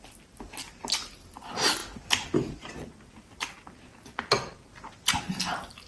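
Close-miked eating sounds: faint chewing with short, separate wet mouth smacks and clicks as a person eats boiled fish, greens and rice. The sound cuts out completely for a moment near the end.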